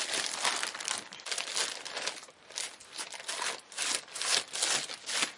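Plastic poly mailer bag crinkling and rustling as it is handled and cut open with scissors, in an irregular run of crackles.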